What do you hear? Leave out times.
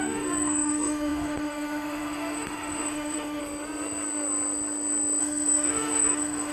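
Electric motor and gear whine of an RC rock crawler with a three-speed transmission, rising and falling in pitch as the throttle is worked while it climbs rocks, over a steady hum.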